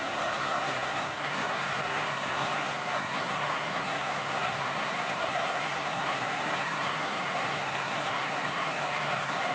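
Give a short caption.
Honda GX390 single-cylinder generator engine running steadily with no load.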